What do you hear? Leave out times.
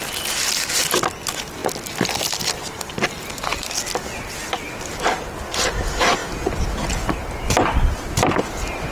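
Hands tearing apart a spit-roasted chicken and handling food on a wooden cutting board, with scattered knocks and crackles.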